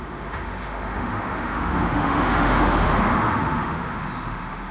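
A passing vehicle: tyre and road noise swells to a peak about halfway through, then fades away.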